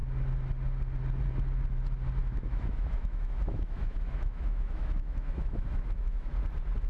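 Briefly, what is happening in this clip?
Cabin noise of a Lexus sedan driving along a road: engine and tyre rumble with wind noise.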